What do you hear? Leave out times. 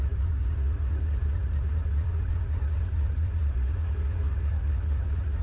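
Honda X4's inline-four engine running at low speed, a steady low rumble as the motorcycle rolls slowly along.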